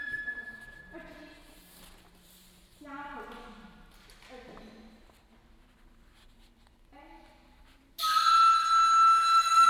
The Xiqu Center of Taiwan, Taipei City - Command and rehearsal
Command and rehearsal